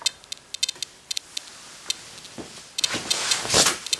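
XP Deus metal detector headphones giving a few short, irregular ticks in the first second and a half, then going quiet: barely any feedback from the 13-inch coil on default settings. Handling scuffs about three seconds in.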